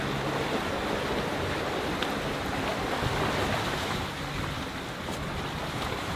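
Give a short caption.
Steady rush of sea water along a moving sailboat's hull, with some wind.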